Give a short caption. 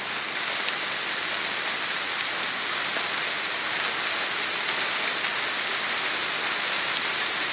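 Steady soft hiss like light rain, with faint scattered ticks.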